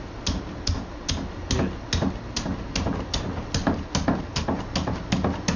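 A knife cutting through the hard, armored scales of an alligator gar's skin: a steady series of sharp cracking clicks, about two to three a second.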